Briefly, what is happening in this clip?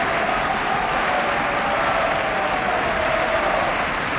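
Audience applauding steadily without a break.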